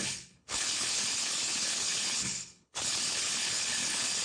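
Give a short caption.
Chicago Electric 18V cordless impact wrench hammering on a factory-torqued wheel hub assembly bolt that does not break loose. It runs in long bursts broken by five short pauses in the trigger.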